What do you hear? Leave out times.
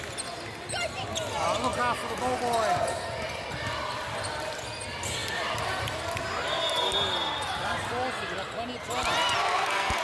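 Basketball game on a hardwood court: sneakers squeaking in short chirps, the ball bouncing, and players and spectators calling out indistinctly.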